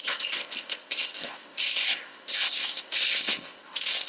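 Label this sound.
handling noise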